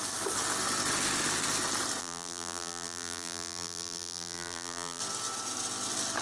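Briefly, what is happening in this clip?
Upright vacuum cleaner running steadily with its motor whine as it is pushed over carpet, with scattered sharp clicks and rattles as pieces of debris are sucked up through the brushroll.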